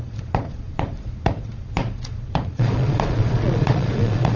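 Footsteps on stone steps, sharp single steps about two a second and slowing slightly. A faint steady low hum of room tone comes in about two and a half seconds in.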